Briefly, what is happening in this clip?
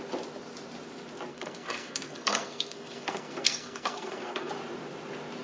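Irregular clicks, taps and clatter of hand tools and plastic wiring connectors being worked loose on an engine's top end while a valve cover is being removed.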